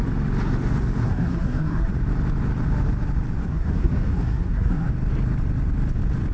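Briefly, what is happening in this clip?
Yamaha V-Star 1300's V-twin engine running steadily at highway cruising speed, under a constant rush of wind and road noise.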